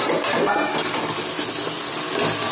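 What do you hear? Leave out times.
Steel spatula stirring tomato-onion masala frying in a stainless steel pan: a steady sizzle with irregular scrapes and clinks of metal on the pan.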